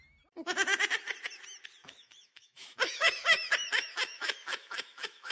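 Laughter in quick, rapid 'ha-ha' pulses, in two runs with a short break about two seconds in.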